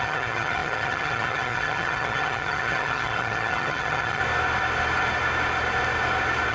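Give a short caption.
A steady, unchanging machine hum: a low drone with a couple of fixed higher tones over a noisy hiss, like a fan or blower running.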